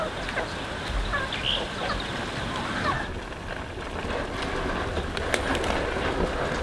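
Birds chirping in short scattered calls over a steady hiss.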